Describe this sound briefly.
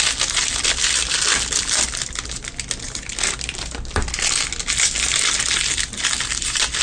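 Foil wrappers of Bowman Jumbo trading-card packs crinkling and tearing as packs are ripped open and handled, a steady run of quick crackles.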